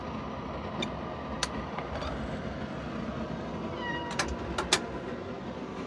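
A domestic cat meowing twice, briefly, once a little before four seconds in and again at the very end, over steady background noise, with a few sharp clicks in between.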